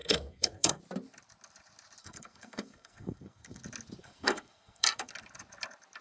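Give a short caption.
Hand tools clicking and clinking on a metal roof-rack awning bracket as a socket wrench is worked on the mounting bolts, in many short, irregular knocks.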